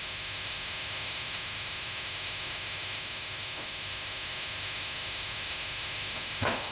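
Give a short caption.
Chopped green onions and diced carrots sizzling in hot oil in a stainless steel skillet, being fried into scallion oil, stirred with a spatula that clicks and scrapes against the pan now and then.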